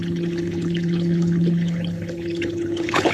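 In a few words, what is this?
water hose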